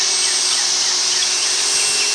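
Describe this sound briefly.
Steady high-pitched chorus of insects chirping and buzzing over a field. Under it runs the faint, even hum of a distant RC plane's motor and propeller, its pitch wavering slightly as it flies.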